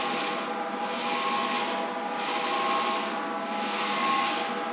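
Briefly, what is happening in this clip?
Large-format eco-solvent printer printing on PVC.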